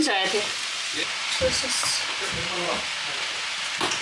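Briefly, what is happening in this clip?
Vegetables sizzling in a hot wok during a stir-fry.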